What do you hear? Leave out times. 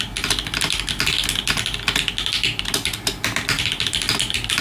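Fast touch-typing on a custom TGR Alice mechanical keyboard with lubed Shiro switches on an FR4 plate in a polycarbonate case, with GMK keycaps.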